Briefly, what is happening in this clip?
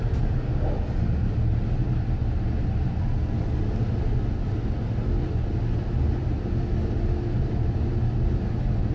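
Steady low rumble of a Mitsubishi lift car travelling in its shaft, heard from inside the car.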